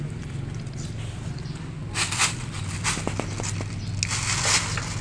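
A thin plastic bag crinkling in a few short rustling bursts in the second half as a kitten paws and steps on it, over a steady low hum.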